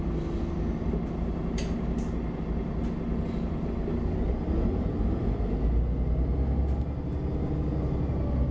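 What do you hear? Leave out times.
MAN Lion's City 12C city bus under way, its MAN D1566LOH diesel and Voith automatic gearbox running with a deep rumble while the engine note rises and falls as the bus speeds up and slows.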